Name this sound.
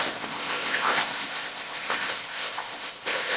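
bubble wrap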